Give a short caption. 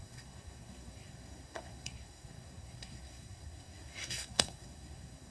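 Small plastic squeeze bottles clicking and tapping as coloured paint is dotted and drawn onto white slime, with faint soft crackles between.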